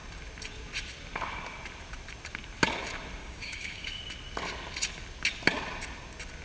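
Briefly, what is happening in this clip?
Tennis rally on an indoor court.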